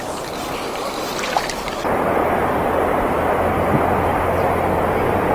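Steady outdoor rushing noise of wind and river water, its character changing abruptly about one and a half seconds in.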